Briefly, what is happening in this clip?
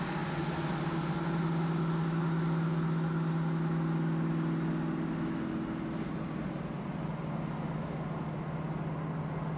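Classic Ford Mustang V8 engines on the road.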